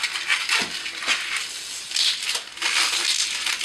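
Latex 160 modelling balloon squeaking and rubbing under the fingers as a pinch twist is twisted into its end, in irregular crackly squeaks with one sharp, louder squeak about two seconds in.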